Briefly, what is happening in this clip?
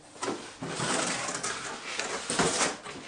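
Stiff cardboard packaging scraping and rustling as the inserts are pulled out of a sink's shipping box, with a few sharper knocks of cardboard against cardboard.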